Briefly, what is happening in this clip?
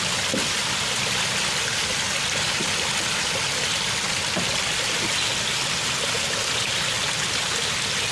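Small rock waterfall splashing steadily into a backyard koi pond.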